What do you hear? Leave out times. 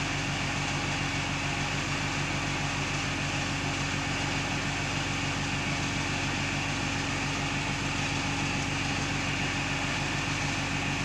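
Steady low machine hum with a constant drone and no change in level.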